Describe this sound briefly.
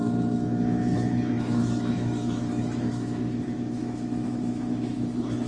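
Yamaha outboard motor running steadily under way.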